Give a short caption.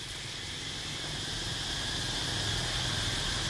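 Industrial noise intro to an album: a hissing noise drone with a steady high whine over a low rumble.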